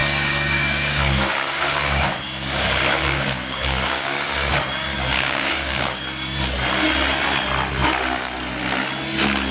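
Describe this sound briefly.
Gaui X7 RC helicopter at low head speed.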